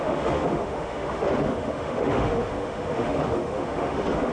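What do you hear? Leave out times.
Electrolux front-load washer drum turning and tumbling a wet moving blanket on the heavy duty cycle, with irregular knocks as the load falls.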